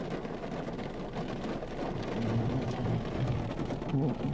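Heavy rain pelting the car's windshield and body: a dense steady hiss made of many small rapid taps. Faint low wavering tones join in during the second half, and the sound cuts off abruptly at the end.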